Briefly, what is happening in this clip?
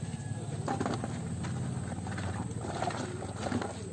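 Handling noise.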